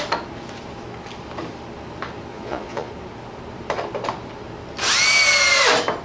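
Cordless drill driving wood screws through a 2x4 rung into a 2x4 pole: two bursts of about a second each, one right at the start and one about five seconds in. Each whine climbs quickly, holds steady and then winds down.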